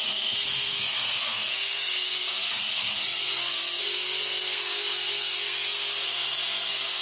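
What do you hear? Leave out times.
Angle grinder with a wire cup brush running steadily against a steel scissor blade.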